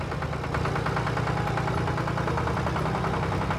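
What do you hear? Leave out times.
Steady, fast, evenly pulsing engine-like chugging with a buzzing tone, the running sound of a DIY mini model tractor.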